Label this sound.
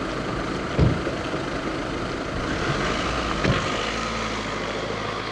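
car door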